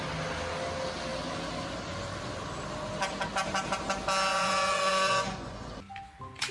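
Heavy truck diesel engines running on a climb, then a run of short air-horn toots about three and a half seconds in, followed by a long air-horn blast lasting about a second.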